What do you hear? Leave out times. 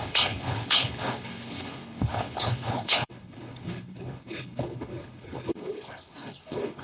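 Fresh corn cobs rubbed hard on a flat metal grater over a steel bowl.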